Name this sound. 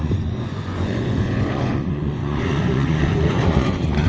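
pit bike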